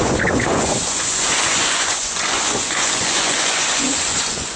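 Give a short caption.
Skis sliding and scraping over packed snow: a continuous hiss that swells and fades with each turn.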